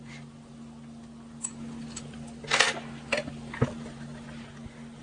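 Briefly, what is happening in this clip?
Small metal parts of a VIAIR 450C air compressor's air-inlet end clicking and clinking as they are handled and taken apart by hand: a few light knocks.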